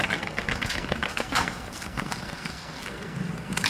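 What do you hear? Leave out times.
Skateboard wheels rolling over concrete paving slabs.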